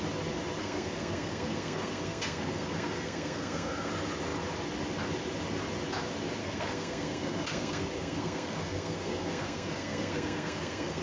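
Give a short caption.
Hotpoint front-loading washing machine in its wash cycle, its motor running steadily as the drum tumbles a wet load.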